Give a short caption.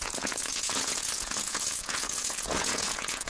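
Slime being squeezed and pressed close to the microphone, giving a dense run of many small clicks and pops.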